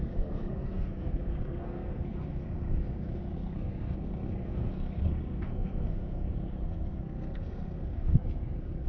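A boat's engine running steadily with a low hum, over a rumble of wind and water noise. A voice is heard briefly near the end.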